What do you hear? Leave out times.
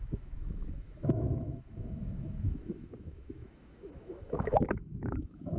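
Lake water sloshing and gurgling against a GoPro camera as a snorkeler swims, the camera passing between underwater and the surface. The noise comes in irregular surges with short quieter gaps.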